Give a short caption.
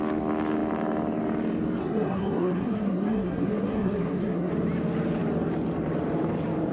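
Two North American AT-6D Texan trainers flying a display overhead, their nine-cylinder Pratt & Whitney R-1340 radial engines and propellers making a loud, steady, many-toned drone.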